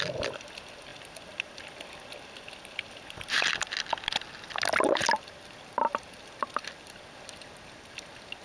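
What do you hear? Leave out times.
Water sloshing and bubbling around a camera held underwater while snorkeling, over a steady faint hiss and hum.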